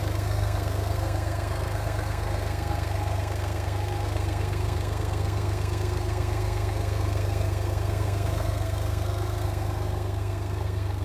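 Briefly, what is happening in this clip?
1994 Honda Acty truck's 656 cc three-cylinder engine idling steadily.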